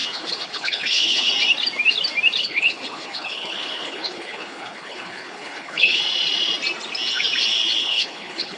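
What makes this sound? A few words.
animal call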